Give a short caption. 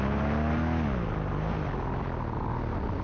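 Paramotor engine throttled down on landing: its pitch drops, picks up briefly.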